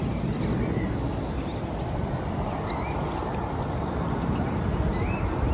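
Pond ambience: a steady low noise with faint, short rising bird calls about once a second, more often near the end.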